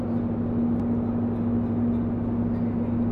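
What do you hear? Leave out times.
Steady low machinery drone inside a VLCC crude oil tanker's pump room, with a constant hum that holds one pitch throughout.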